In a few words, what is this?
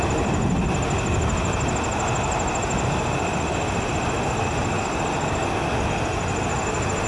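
thunder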